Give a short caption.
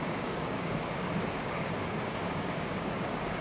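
Shallow stream water rushing and splashing over a low rocky cascade, a steady, unchanging rush.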